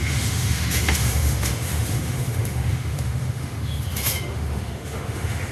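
Soaked rice and its soaking water poured from a steel bowl into a steel kadhai of masala broth, splashing and pattering, with a few light clicks of steel, over a steady low rumble.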